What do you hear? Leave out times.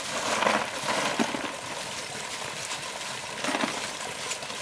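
Lumps of charcoal knocking and clattering as they are handled at a clay furnace: a few sharp knocks.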